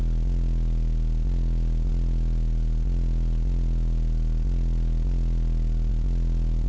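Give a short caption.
Car audio system of two American Bass HD 15-inch subwoofers on two Sundown SAZ-3000D amplifiers playing a very loud, continuous deep bass tone with a regular pulsing.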